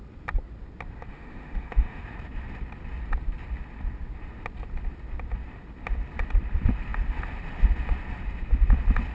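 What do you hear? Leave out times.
Mountain bike riding over a dirt trail, heard from a helmet-mounted camera: wind rumbling on the microphone, with tyre and trail noise and small clicks and rattles from bumps.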